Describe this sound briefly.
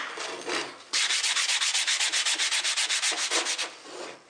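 A small metal clamp part being filed or abraded by hand.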